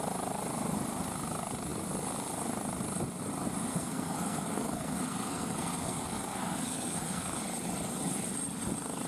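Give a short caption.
Airbus H145 helicopter hovering low and touching down, its rotors and turbines running loud and steady with a high turbine whine over the rotor noise.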